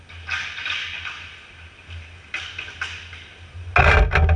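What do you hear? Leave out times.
Hockey skates scraping on the ice.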